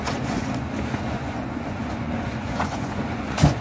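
Steady low background rumble, with a few faint taps and rustles as a plastic-sleeved garment pack is handled; the clearest tap comes near the end.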